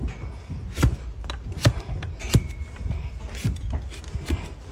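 A wide flat hoof knife slicing and scraping away overgrown hoof horn and sole, in a series of short, crisp cutting strokes, roughly one every half second to second.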